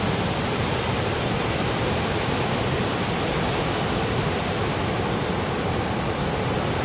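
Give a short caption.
Water pouring through an open dam spillway gate and churning in the pool below: a steady, unbroken rushing.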